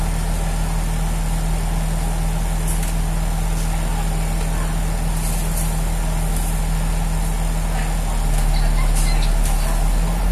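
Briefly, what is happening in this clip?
Bus engine idling steadily, heard from inside the cabin.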